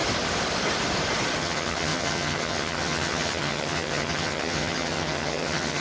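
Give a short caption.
Waterfall: a steady rush of water plunging down a tall cliff face and splashing over rock cascades.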